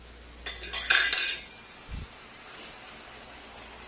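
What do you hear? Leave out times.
Chicken breasts sizzling steadily as they fry in a skillet.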